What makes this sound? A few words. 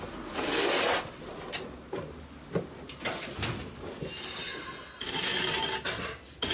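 clinks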